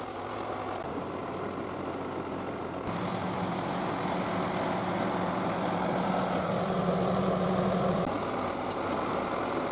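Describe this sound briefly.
1976 John Deere 450-C crawler bulldozer's engine running steadily under load as the dozer pushes dirt with its blade, its note rising and falling several times as the throttle and load change.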